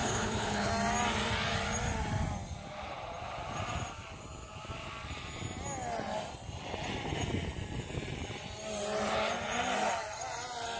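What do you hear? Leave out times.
DJI Mavic Pro quadcopter's motors and propellers whining.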